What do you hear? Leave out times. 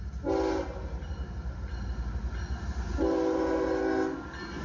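CSX intermodal freight train passing.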